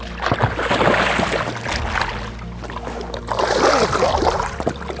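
A hooked bass thrashing at the surface beside the boat, splashing water in two bouts, the second about three and a half seconds in.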